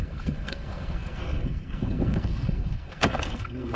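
Wind buffeting the microphone on a small fishing boat at sea, a steady low rumble, with a sharp knock about three seconds in.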